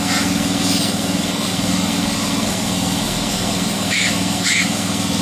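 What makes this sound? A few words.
hum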